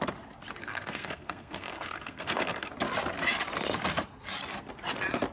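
Clear plastic packaging crinkling and rustling in irregular bursts as a toy is pulled out of its bag and box.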